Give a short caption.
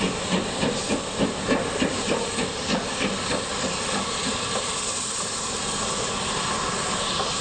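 Steam locomotives working a train out of a station.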